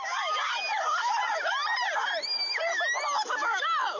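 Several young female voices screaming and yelling over one another, starting suddenly.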